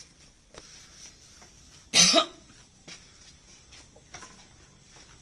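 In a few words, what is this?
cough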